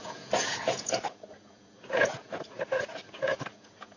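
Jets of acetone squirting from syringe needles of a foot-pedal-driven cleaning station into a plastic tub of acetone, splashing in several short spurts before dying down near the end.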